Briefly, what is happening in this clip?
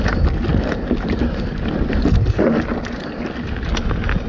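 Mountain bike ridden along a dirt trail: a steady rush of tyre noise with frequent small rattles and knocks from the bike, and wind on the microphone.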